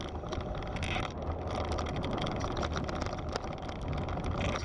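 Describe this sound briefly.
Mountain bike descending fast on a loose rocky trail: knobby tyres crunching over gravel and stones, with a constant clatter of rattles, under heavy wind buffeting on the camera microphone.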